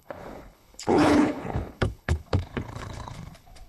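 A lion roars, loudest between about one and two seconds in, followed by a quick series of sharp knocks and thuds.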